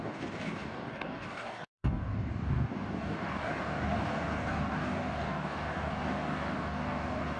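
Construction-site noise, broken by a short silent gap about one and a half seconds in. After it, a small engine runs steadily under a broad hiss.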